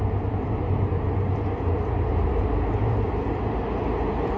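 A train running on the track: a steady low rumble with no change in pitch.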